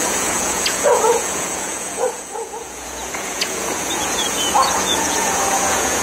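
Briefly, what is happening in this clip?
Steady, faint, high-pitched drone of insects.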